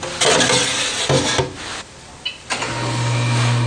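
Metal freeze-dryer trays knocking against the rack as they are slid in, a few short clatters. After a brief silence, about three-quarters of the way through, a Harvest Right freeze dryer starts a steady low hum as it runs in its freezing stage.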